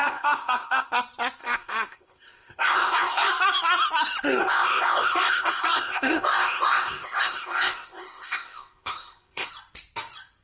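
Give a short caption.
A man laughing in several separate bouts.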